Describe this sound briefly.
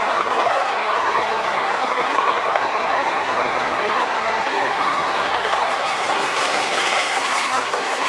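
Passenger coaches of a fast train rushing past close by.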